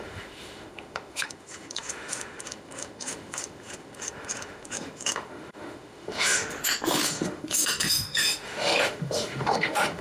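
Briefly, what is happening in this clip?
Metal hand tools and bicycle parts clinking and knocking while a bike frame is dismantled.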